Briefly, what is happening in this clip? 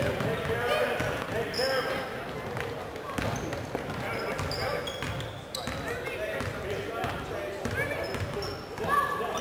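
Basketball game on a hardwood gym court: a ball bouncing with repeated thuds throughout, mixed with the calls and voices of players and spectators.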